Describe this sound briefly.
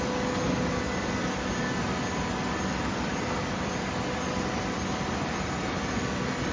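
Horizontal hydraulic baler's motor and hydraulic pump running: a steady machine hum with a few faint held tones.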